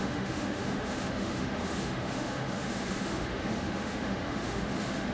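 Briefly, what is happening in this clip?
A paintbrush scrubbing back and forth over a wooden track surface, laying on gloss enamel in a steady run of short scratchy strokes, over a constant background hum.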